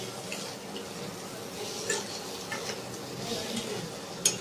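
Spatula stirring bitter gourd and onion slices in a steel pan: scattered light clicks and scrapes against the metal over a faint frying hiss, with one sharper tap near the end.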